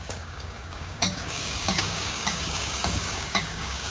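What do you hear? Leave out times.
Beef stir-frying in a hot wok, sizzling while a metal spatula scrapes and clacks against the pan.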